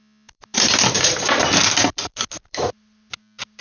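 Backgammon dice rattled in a dice cup for about a second, then a few sharp clicks as they tumble out onto the board, and another click near the end.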